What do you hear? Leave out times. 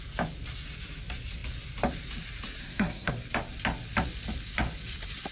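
Wooden spoon knocking and scraping in a frying pan as raw ground lamb is broken up.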